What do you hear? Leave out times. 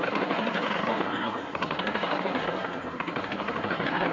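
Sustained automatic machine-gun fire in long rapid bursts, with a few brief lulls.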